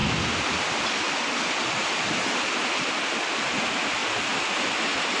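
Steady rushing of a fast, flood-swollen river, an even wash of water noise, with one short knock near the start.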